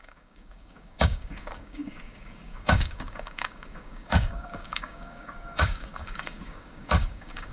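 A blade chopping into wood five times, one sharp chop about every one and a half seconds, as herb ropes are cut on a block.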